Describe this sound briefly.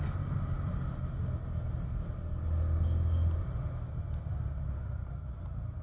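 Motorcycle running on the road at riding speed, a steady engine drone mixed with low wind rumble on the rider-mounted microphone.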